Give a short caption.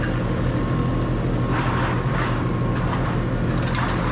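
Steady low machinery hum, like an idling engine, under irregular bursts of rustling and clatter as a plastic bag of cans is handled.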